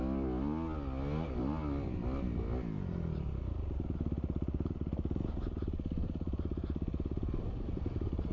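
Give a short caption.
Honda CRF250RX single-cylinder four-stroke dirt bike engine under way, revving up and down with the throttle.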